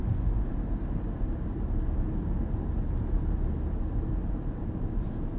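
Steady low rumble of a car driving at speed, tyre and engine noise heard from inside the cabin.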